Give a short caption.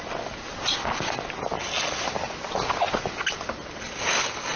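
Handling a freshly caught fish and a mesh bag on a foam mat.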